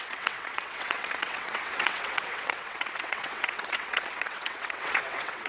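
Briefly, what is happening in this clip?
Audience applauding steadily: many people clapping at once in a large hall.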